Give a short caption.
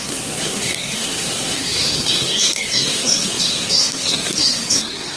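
Open wood fire crackling, with sharp pops scattered throughout over a steady low rush, while forest birds sing.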